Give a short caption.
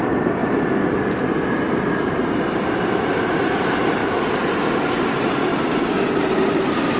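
Boeing 777-300's twin turbofan engines in reverse thrust during the landing roll.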